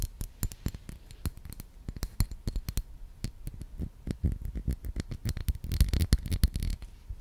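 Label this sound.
perfume bottle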